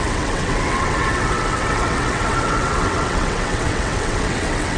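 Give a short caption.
Steady ice-rink background: a constant low hum with faint, distant voices.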